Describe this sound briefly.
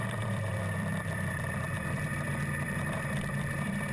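Motorcycle engine running hard around a race track, its revs climbing and dropping again and again through the gears and corners, over steady wind and road noise.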